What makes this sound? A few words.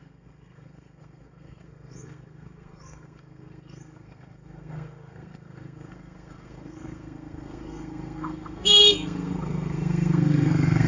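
motorcycle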